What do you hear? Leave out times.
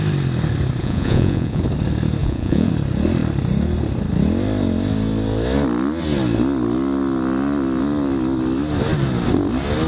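Motocross dirt bike engine ridden hard, revving up and falling back again and again as the rider accelerates, shifts and rolls off around the track, with wind rushing over the microphone.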